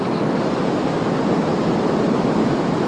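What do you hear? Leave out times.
Ocean surf washing onto a sandy beach: a steady rush of breaking waves that swells a little now and then as larger waves come in.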